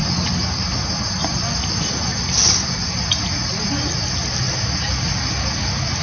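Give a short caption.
Insects droning with a steady high-pitched tone over a low background rumble.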